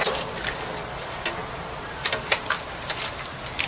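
Razor knife scraping old urethane glue off the edge of a window glass: a few sharp scrapes and clicks right at the start, then scattered light ticks.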